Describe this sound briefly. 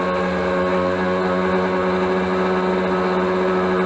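RC speedboat's motor running at speed, heard close up from the deck: a steady pitched drone over the rush of water along the hull.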